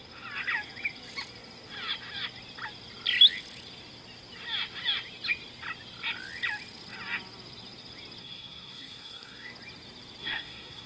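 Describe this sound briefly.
Wild birds chirping and whistling in quick, overlapping short calls, over a steady high-pitched hum.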